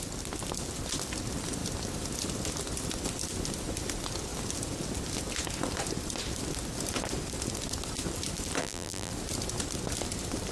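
Irregular crackling: scattered sharp pops and clicks over a steady quiet hiss.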